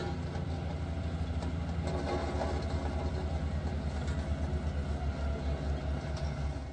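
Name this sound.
engine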